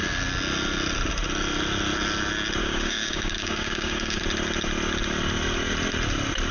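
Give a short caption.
Dirt bike engine running steadily while riding a rough, rocky trail, with knocks and rattles from the bike jolting over stones.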